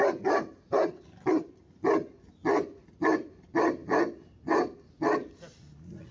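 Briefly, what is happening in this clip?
A large Gaddi dog.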